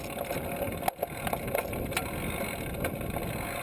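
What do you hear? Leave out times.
Wind buffeting the microphone of a handlebar-mounted camera on a moving trail-a-bike, with the bike rolling and rattling underneath.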